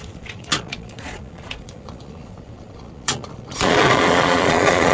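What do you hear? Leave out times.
A few clicks.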